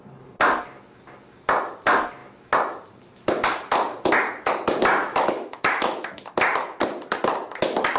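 A slow clap by a small group of people. Single sharp hand claps come about a second apart, then speed up into quick, steady clapping from about three and a half seconds in.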